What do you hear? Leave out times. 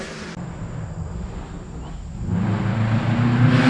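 Rally car engines. First a car accelerates past on a gravel stage, its revs rising and falling through gear changes.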